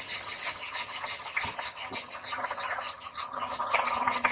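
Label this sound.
insects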